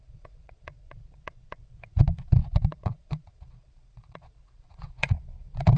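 Underwater sound picked up through a GoPro's waterproof housing: scattered sharp clicks and crackles, with louder low thuds and rumbling bursts about two to three seconds in and again near the end.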